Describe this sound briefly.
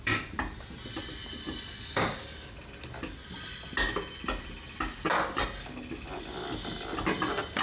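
Exhaust VVT unit on a Volvo B5254T five-cylinder clicking as the engine is turned over slowly by hand with a wrench on the crank.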